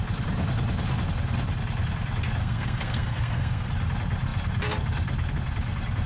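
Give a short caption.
The Lister SR1 single-cylinder diesel engine of a 1979 Smalley 5 mini digger running steadily while the digger works its arm and bucket, with a few sharp knocks scattered through.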